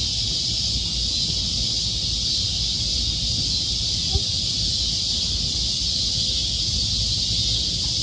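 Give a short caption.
Evening chorus of late-summer insects: a steady high-pitched shrilling that never breaks or changes.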